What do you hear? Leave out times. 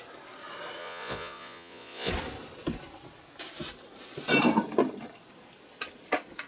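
Kitchen clatter as pots, dishes and utensils are handled: scattered clinks and knocks.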